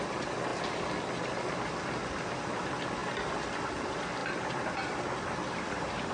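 Curry sauce simmering in a pot, a steady bubbling hiss, with a few faint clicks as sliced vegetables are tipped in from a plate and stirred with a wooden spoon.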